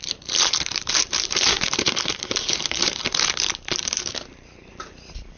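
Foil wrapper of a Topps Chrome baseball card pack being torn open and crinkled by hand, an uneven run of crackling that stops about four seconds in.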